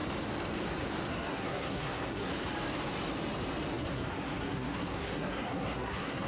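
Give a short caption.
Steady whirring of a Huina remote-control toy excavator's electric motors as it swings its arm and scoops sand, with the wash of surf behind it.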